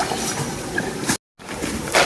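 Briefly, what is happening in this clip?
Stream water splashing and trickling as fish are washed by hand at the water's edge. After a cut, a few sharp clicks of a knife on whole fish lying on palm leaves.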